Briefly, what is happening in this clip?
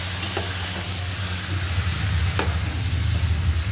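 Raw chicken pieces sizzling as they fry in hot oil, stirred with a metal slotted spoon that clicks against the pot a few times. A steady low hum runs underneath.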